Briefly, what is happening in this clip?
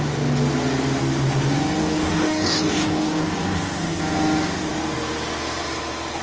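Shop vacuum running steadily while a CNC mill cuts a UHMW polyethylene disc. Under the vacuum.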